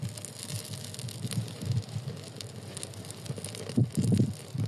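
Plastic bags crinkling and dry sticks rustling as they are packed into a mud stove as kindling, in irregular crackly ticks, with a few low knocks near the end.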